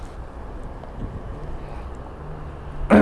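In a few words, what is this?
human voice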